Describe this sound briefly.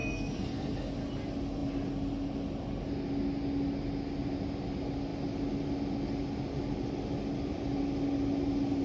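Trenitalia double-deck electric regional train running past along the platform.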